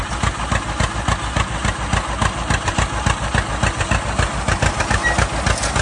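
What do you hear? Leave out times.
John Deere A's two-cylinder engine running steadily under load, with its even pulsing exhaust beat, as it tows a hay rake.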